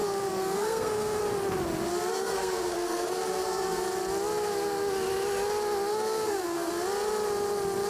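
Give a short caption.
Four brushless motors and propellers of a ZMR 250 FPV quadcopter, heard from its onboard camera: a steady buzzing whine whose pitch dips and rises as the throttle changes.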